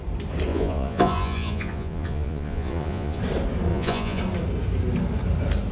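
Metal spoon clinking and scraping against a stainless steel bowl as soup is spooned up and sipped, with one sharp clink about a second in.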